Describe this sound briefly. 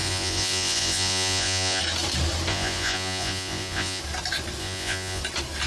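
Wooden parts of a homemade lathe being fitted and bolted together by gloved hands: scattered small clicks, taps and scrapes of metal on wood.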